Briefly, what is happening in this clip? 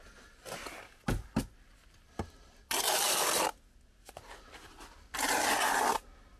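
Steel brick trowel scraping and spreading mortar on top of concrete blocks, with two longer scrapes and several shorter ones, and sharp knocks and taps of the trowel against the blocks.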